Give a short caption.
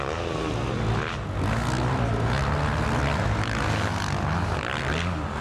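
Motocross dirt bikes' engines revving hard and rising and falling in pitch as riders race past, with several louder pass-bys.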